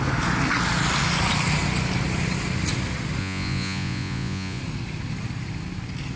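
A motor vehicle engine running steadily with a low rumble, the noise swelling about a second in and then slowly fading.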